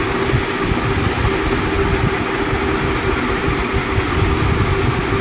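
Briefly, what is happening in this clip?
Steady low mechanical rumble with a constant hum, as of a machine running.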